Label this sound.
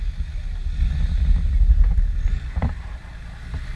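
SUV engine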